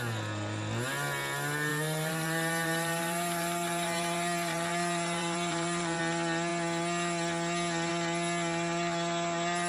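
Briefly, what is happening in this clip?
Model aircraft glow engine on a Limbo Dancer funfly plane running up.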